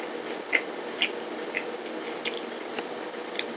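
Person chewing a spicy pork and beef meat snack stick, with soft, wet mouth clicks every half second to a second, over a faint steady hum.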